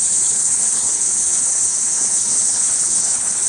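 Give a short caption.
Steady, high-pitched drone of summer insects, a dense chorus that shifts in pitch several times as individual insects join in and drop out.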